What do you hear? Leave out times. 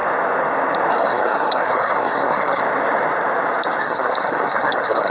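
Steady road and engine noise inside a moving car's cabin.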